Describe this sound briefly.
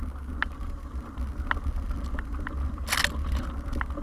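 Mountain bike riding over a dirt trail, heard from a camera on the bike.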